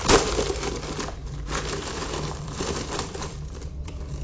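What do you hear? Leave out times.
Plastic wrapper of a Wai Wai instant noodle packet crinkling in repeated bursts as it is opened and handled, over a steady low hum.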